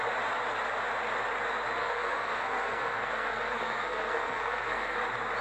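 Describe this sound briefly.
A large concert audience applauding, a dense, steady clapping that fills the pause between sung phrases.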